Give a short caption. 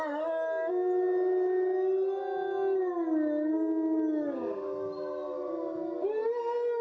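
Gray wolves howling in chorus: several long howls at different pitches overlap, each sliding up and down.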